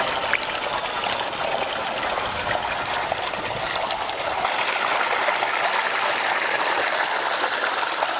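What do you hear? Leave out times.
Shallow stream water rushing and splashing over rocks as a steady noise. Its tone and level change abruptly several times.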